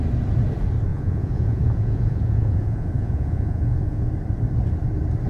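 Steady low engine and road rumble inside the cab of a 1998 Dodge 2500 pickup as it drives.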